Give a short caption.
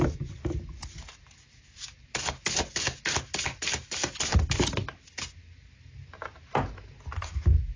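A deck of tarot cards being shuffled by hand.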